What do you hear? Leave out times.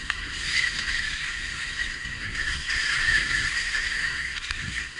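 Skis hissing and scraping over snow through a run of turns, swelling with each turn.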